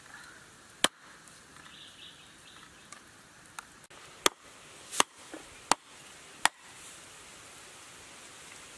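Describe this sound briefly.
Heavy cleaver chopping through crocodile tail onto a wooden chopping board.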